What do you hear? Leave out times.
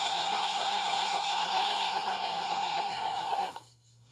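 2006 Huskee riding tractor's engine being turned over on the ignition key.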